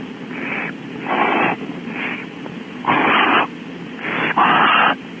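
Barn owls in the nest cavity giving rasping, hissing snore calls, the food-begging call of hungry barn owls, in short bursts about once a second.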